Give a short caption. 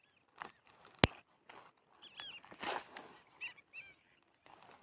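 Nylon gill net being pulled and picked apart by hand to free a fish: scattered short rustling and scraping bursts with a few sharp clicks, separated by quiet gaps.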